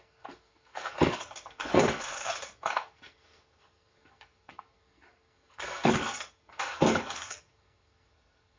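Pull-cord starter of a 62cc Chinese-made two-stroke chainsaw being yanked in two rough bursts of pulls, about half a second in and again about five and a half seconds in. Each burst stops dead, the engine not catching.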